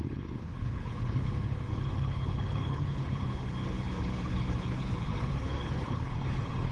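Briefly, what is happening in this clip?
Sport motorcycle's engine running at road speed, heard from a mount on the bike with wind rushing past. Its revs rise and fall several times as the throttle is opened and closed.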